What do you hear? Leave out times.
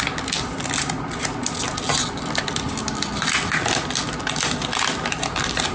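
Foil wrapper of a Pokémon TCG Evolutions booster pack crinkling in the fingers as it is worked open, in irregular sharp crackles.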